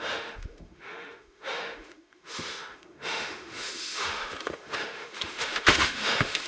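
A climber breathing hard and fast, about two short puffing breaths a second, while pulling up a steep rock slab on a fixed chain. A few sharp knocks and clicks near the end.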